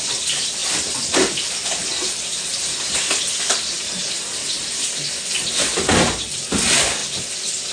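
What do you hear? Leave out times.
Onions sizzling steadily in olive oil in a frying pan.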